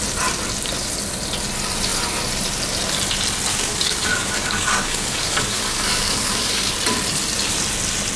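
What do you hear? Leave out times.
Potato cutlets in a besan-and-cornflour batter shallow-frying in hot oil: a steady sizzle with occasional crackles.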